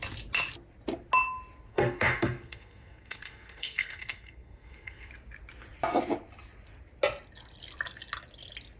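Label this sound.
kitchen utensils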